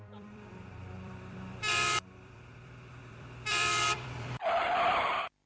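A vehicle horn honks twice, about two seconds apart, over a low steady hum. Near the end a harsh, noisy burst lasting under a second cuts off abruptly into silence.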